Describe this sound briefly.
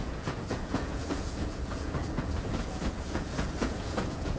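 GWR Collett Goods 0-6-0 steam locomotive running along the line, a steady rumble with its wheels clicking over the rail joints.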